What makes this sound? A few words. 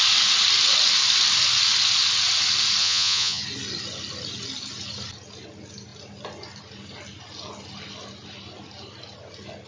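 frying oil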